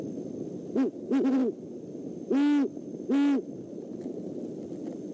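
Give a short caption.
Great horned owl hooting.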